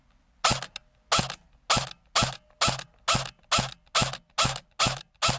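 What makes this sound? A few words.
BB gun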